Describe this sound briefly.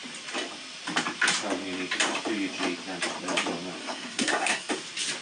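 Irregular clicks and knocks as metal clamps are tightened on a steam-bending jig.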